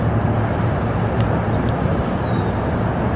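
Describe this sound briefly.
Steady outdoor background of low hum and hiss with a faint, steady high insect drone, broken by a few faint light clicks as a hook is worked out of a small largemouth bass's mouth.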